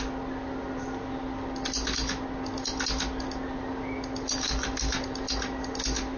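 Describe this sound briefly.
Computer keyboard typing in short bursts of a few keystrokes with pauses between.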